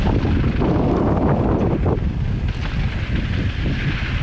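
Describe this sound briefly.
Wind buffeting the microphone of a helmet camera on a fast mountain-bike descent, over the hiss and crunch of tyres on loose, dusty dirt.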